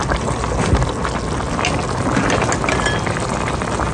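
Lemongrass chicken hotpot broth simmering in a metal pot: a steady soft bubbling with scattered small pops.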